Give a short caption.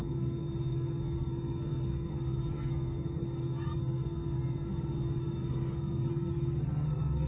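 Airbus A320 jet engines at low power, heard inside the cabin over the wing: a steady drone with a low hum and several steady whining tones.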